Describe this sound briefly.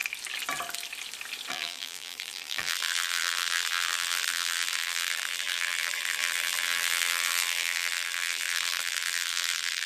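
Hot oil sizzling in a frying pan around a frying dough flatbread stuffed with minced meat.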